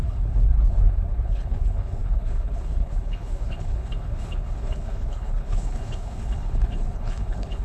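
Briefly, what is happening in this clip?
Low, steady engine and road rumble inside a moving car's cabin.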